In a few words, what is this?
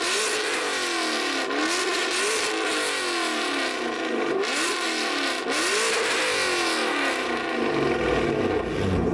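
car exhaust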